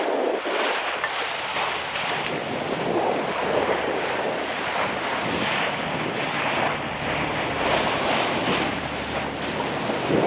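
Water rushing and splashing along the bow of a boat under way, surging up and down in loudness, with wind buffeting the microphone.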